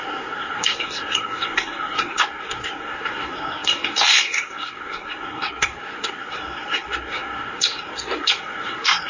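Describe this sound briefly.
Close-miked mouth sounds of a person eating rice and chicken curry by hand: irregular wet chewing, lip smacks and clicks.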